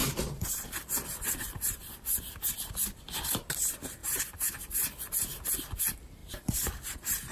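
Weiss Schwarz trading cards being slid one past another in the hands as a pack is flipped through: a quick, irregular run of soft rubs and flicks.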